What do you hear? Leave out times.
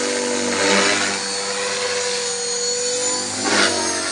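Blade 450 electric RC helicopter in flight, its E-flite 3600 kV brushless motor and rotor giving a steady high whine. The pitch is held nearly constant by the ESC governor, wavering only slightly. Several louder rushes of noise swell and fade as it manoeuvres.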